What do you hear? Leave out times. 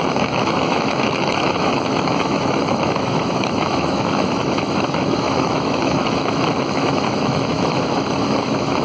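Bajaj Avenger 180's single-cylinder engine running steadily at high speed, around 110 km/h near its top speed, buried in heavy wind rush over the microphone.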